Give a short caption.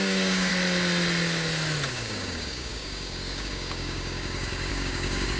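Sport motorcycle engine heard from the rider's seat.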